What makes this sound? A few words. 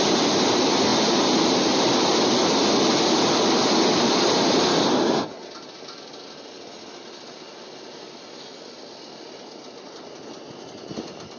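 balloon burner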